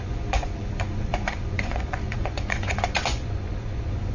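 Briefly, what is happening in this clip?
Typing on a computer keyboard.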